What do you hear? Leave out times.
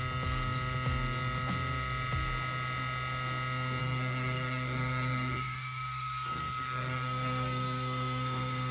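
CNC Q6 rotary tattoo pen running steadily with a low electric hum while a 9-round liner needle works into silicone practice skin. It is running at 9.5 volts, which the artist finds too little for this larger needle grouping.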